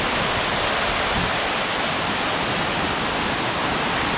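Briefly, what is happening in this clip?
Yudaki waterfall rushing steadily as white water pours down a long rocky slope.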